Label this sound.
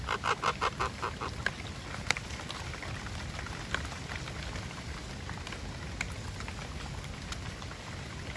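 parrot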